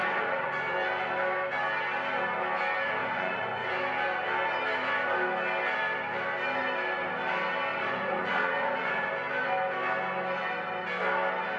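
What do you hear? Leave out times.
Eight large church bells, tuned F♯, A, C♯, E, F♯, G♯, A, B, swing-rung together in a full peal. Their strikes overlap into a dense, continuous ringing. The peal calls the monastery to a solemn conventual High Mass.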